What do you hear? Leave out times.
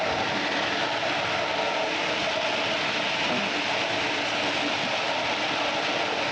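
Model diesel locomotive and its wagons running along the layout's track: a steady whirr and rumble of the motor and wheels on the rails.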